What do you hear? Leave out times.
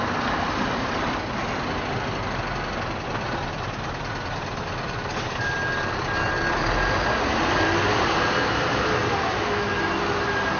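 Scania R620 V8 diesel engine running steadily as the hook-lift truck manoeuvres.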